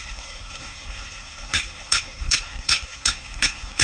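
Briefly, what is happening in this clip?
Two runs of sharp, evenly spaced strikes.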